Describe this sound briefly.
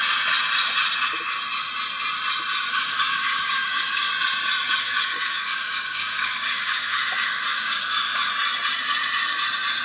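OO gauge model diesel shunter running along the track with a train of wagons.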